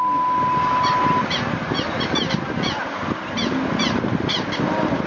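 A steady test-tone beep of the kind that goes with television colour bars, over a hiss; it cuts off about one and a half seconds in. A hiss follows, with a run of short high chirps falling in pitch, about two a second.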